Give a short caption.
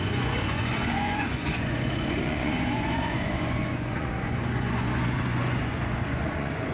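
Road traffic: motor vehicle engines running close by in a steady low drone.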